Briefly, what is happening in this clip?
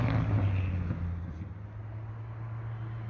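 Turbocharged Acura RSX four-cylinder with a 3-inch exhaust accelerating hard, revs climbing steeply with a high whine rising alongside.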